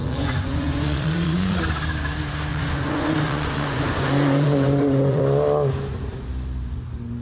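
Slalom race car engine revving hard, its note climbing and dropping several times. It is loudest about four to six seconds in, then falls away.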